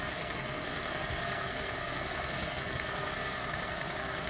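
Scania aerial-ladder fire truck's diesel engine idling steadily, with a constant whine on top.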